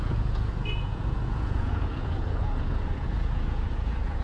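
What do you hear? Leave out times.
Honda SH150i scooter's single-cylinder engine running under steady road and wind noise while riding in traffic.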